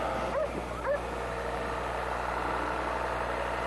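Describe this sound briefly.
Distant farm tractor with a front loader running steadily as it pulls a loaded hay wagon.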